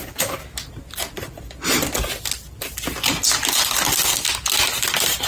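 Foil wrapper of a Pokémon card booster pack crinkling and being torn open. It is a run of sharp crackles that starts about three seconds in, after a few faint ticks.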